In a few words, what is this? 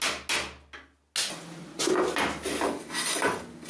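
hammer and chisel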